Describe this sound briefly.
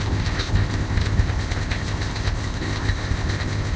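Scania CN113CLB city bus heard from inside the passenger cabin: its 11-litre six-cylinder diesel engine gives a steady low drone under a constant haze of cabin noise. Many small rattling ticks come from the fittings as the bus drives.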